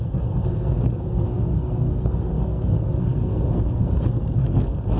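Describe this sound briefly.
A car driving on a dirt and gravel road: a steady low rumble of engine and tyres, with wind noise on the microphone.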